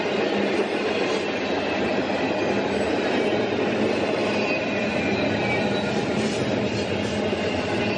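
Double-stack intermodal freight train rolling past at close range: a loud, steady rumble of steel wheels on rail, with faint high wheel squeal running over it.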